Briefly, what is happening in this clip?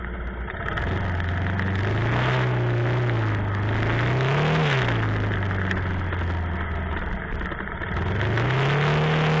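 Quad bike (ATV) engine under a rider, speeding up and easing off over rough ground.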